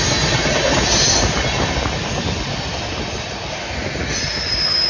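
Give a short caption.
Freight train's tank cars and boxcars rolling past on the rails: a dense wheel-and-rail rumble with a few sharp clanks and a thin high wheel squeal.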